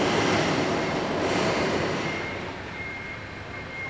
大仁街, Tamsui District - Construction Sound and Exercise sound alarm
Construction Sound, Exercise sound alarm
Zoom H2n MS+XY
Tamsui District, New Taipei City, Taiwan, April 2016